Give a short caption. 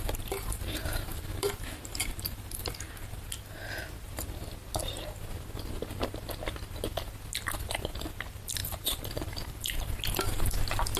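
Close-miked chewing of spicy chicken noodles and chicken meatballs: a steady run of small wet mouth clicks.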